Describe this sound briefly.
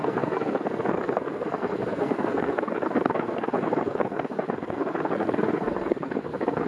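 Arno Silence Force 40 cm (VF40) electric fan running at medium speed: a steady, loud rush of its airflow blowing straight onto the microphone, with air moving at about 36 km/h.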